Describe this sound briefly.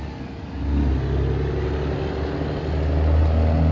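Semi trucks' diesel engines running as the rigs roll slowly past in a low, steady drone.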